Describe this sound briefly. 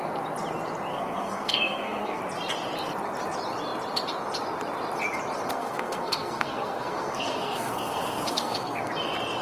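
Scattered short bird chirps and calls over a steady soft rush.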